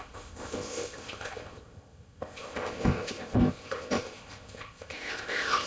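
Cardboard product boxes being lifted and handled over a shipping box, with light rustling and three short knocks a little after halfway, the loudest in the middle, as the boxes bump. The sound drops out briefly about two seconds in.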